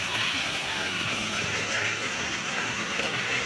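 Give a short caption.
Steady splashing and rushing of a small decorative fountain's water jets, with a faint low hum underneath.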